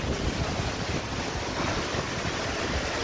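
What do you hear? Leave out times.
Automatic car wash running: a sheet foamer pouring a curtain of foam over a car while water sprays and splashes, a steady rush of water.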